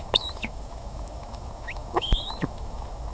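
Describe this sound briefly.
Ospreys at the nest giving short, sharp whistled chirps, about eight scattered calls, each sweeping quickly up in pitch, while a chick is fed fish.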